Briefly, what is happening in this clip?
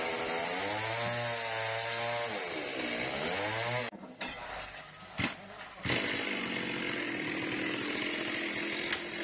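Two-stroke chainsaw cutting into a trembesi (rain tree) log, its engine speed rising and falling over and over.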